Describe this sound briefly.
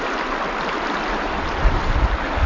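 South Platte River water rushing steadily, with wind buffeting the microphone at times.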